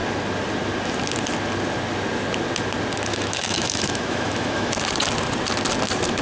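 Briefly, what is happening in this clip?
Crinkly plastic snack bag of grilled scallop strips crackling and rustling in short irregular bursts as it is handled, opened and the dried strips tipped into a hand.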